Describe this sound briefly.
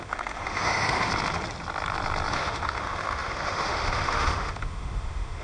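Antenna tracker turntable driven by its pan servo, whirring as it swings round.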